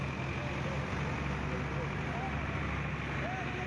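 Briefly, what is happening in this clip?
A heavy vehicle engine running steadily, under a constant hiss, with people talking in the background.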